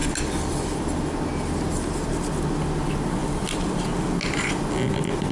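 A few faint clicks and taps from a small plastic plunger cookie cutter being handled and pressed into soft dough, over quiet room tone, with a small cluster of clicks near the end.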